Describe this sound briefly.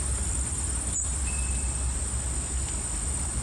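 A steady, high-pitched chorus of insects chirring in the summer garden, over a low, even rumble.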